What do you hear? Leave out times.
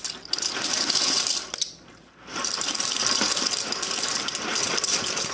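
Dry medium pasta shells rattling in a cardboard box and clattering out into a slow cooker as the box is tipped and poured: a dense, steady rattle.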